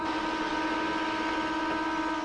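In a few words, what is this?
train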